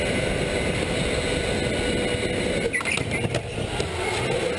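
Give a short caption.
Electric go-kart motor whining under a broad rush of tyre and wind noise.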